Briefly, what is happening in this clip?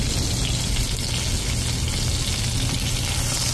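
Steak and garlic cloves sizzling in oil in a frying pan.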